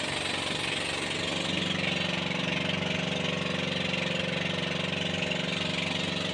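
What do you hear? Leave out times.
Outrigger boat's engine running steadily under way, a loud drone with a rushing hiss of wind and water over it.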